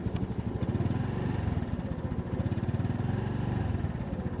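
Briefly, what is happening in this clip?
Honda Navi's small single-cylinder four-stroke engine running under way.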